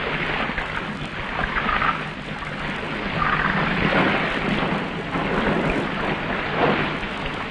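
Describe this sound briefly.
Wind rushing over a sailing ship's sails and rigging, rising and falling, with irregular crackles of loose canvas.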